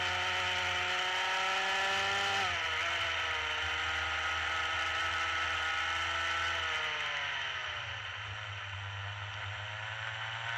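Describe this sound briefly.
Rotax Mini Max single-cylinder two-stroke kart engine running at speed, its pitch climbing and falling with the throttle through corners and straights.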